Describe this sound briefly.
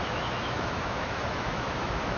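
Steady outdoor background hiss.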